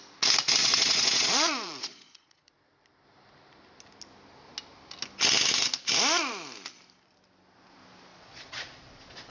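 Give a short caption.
A power drill fitted with a socket undoes nuts on a small four-stroke quad-bike engine's cylinder head cover.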